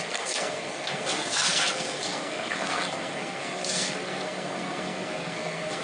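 Soft splashing of pool water as a child in a swim ring kicks and paddles, with several short splashes over a steady gentle wash of water.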